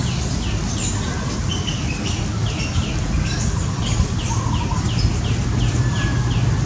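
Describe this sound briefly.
Small birds chirping: runs of short, high, rapidly repeated chirps over a steady low hum.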